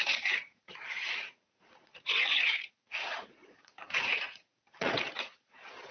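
Packing tape being torn and peeled off a cardboard box as it is opened: about six short, scratchy tearing sounds roughly a second apart.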